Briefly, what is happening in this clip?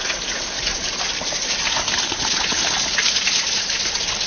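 Small waterfall on a jungle stream.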